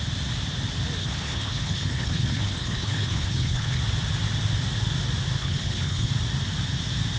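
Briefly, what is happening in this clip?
Steady drone of insects under a low rumble.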